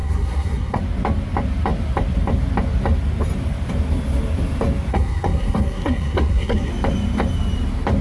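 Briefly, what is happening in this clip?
Steel meat cleaver chopping roast pork on a thick round wooden chopping block.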